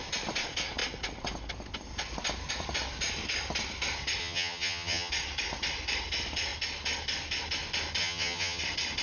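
Steam motorcycle's steam engine chuffing in a steady rhythm, about four to five exhaust puffs a second, while it runs on low boiler pressure.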